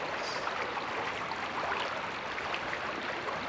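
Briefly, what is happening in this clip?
Rushing river water.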